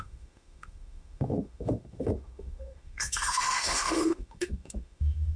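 Water poured into a clear plastic cold-brew bottle through its filter insert, a pouring splash lasting about a second from about three seconds in. Light clicks and knocks of the plastic parts being handled come before it, and a couple of sharp clicks follow.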